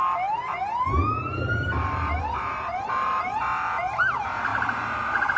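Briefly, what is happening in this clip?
Several police sirens sounding at once, overlapping in fast rising-and-falling yelps.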